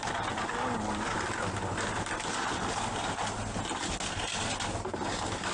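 Plastic bags and trash rustling and crinkling as they are rummaged through inside a dumpster, over a steady low machine hum.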